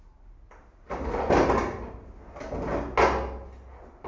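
Two scraping, sliding sounds, a longer one about a second in and a shorter, sharper one about two seconds later.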